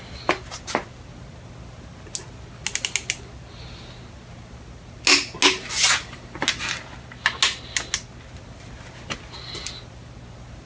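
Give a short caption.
Torque wrench tightening cylinder-head stud nuts on a Ford 302 V8, on the final pass to 80 foot-pounds. Short runs of quick ratchet clicks as the wrench is swung back are mixed with sharp single clicks.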